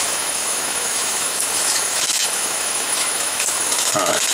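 A few faint clicks, then about four seconds in a small electric motor powered by the solar panel starts to spin, with a brief rising whine followed by a rapid, even ticking of about ten a second.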